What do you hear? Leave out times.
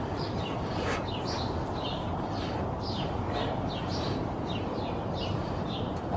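Birds chirping.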